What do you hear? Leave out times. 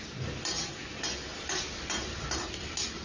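A metal slotted spoon clinking and scraping against an aluminium kadai while bay leaves and radhuni seeds are stirred in hot oil, over a faint frying sizzle.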